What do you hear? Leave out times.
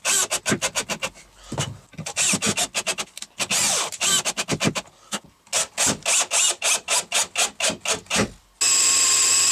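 A power drill boring through a steel strip, running in several long bursts with a brief sag in pitch under load.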